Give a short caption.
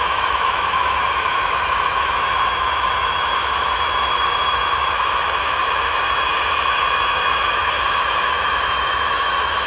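Antonov An-124-100's four Progress D-18T turbofans whining steadily at low thrust as the freighter taxis, with a few steady high tones over a broad rush.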